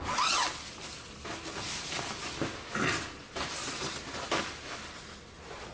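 A run of about eight short rustling scrapes at irregular intervals, the loudest about half a second in and another strong one about three seconds in.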